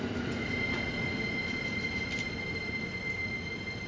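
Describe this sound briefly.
E231 series electric train passing close by, a steady rumble of wheels on rails.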